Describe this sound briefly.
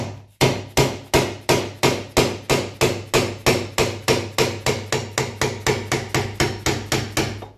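Mallet hammering on a SAJO milling machine's cast handwheel to drive it off its leadscrew shaft.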